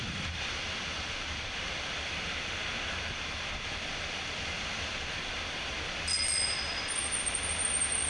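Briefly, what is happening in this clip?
Steady rushing roar of riding wind and road-tunnel traffic noise heard from a moving bicycle.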